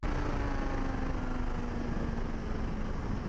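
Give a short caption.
Kawasaki Z900's inline-four with a full-system exhaust running hard at high speed, its note easing slightly lower, under heavy wind rush on the camera's microphone.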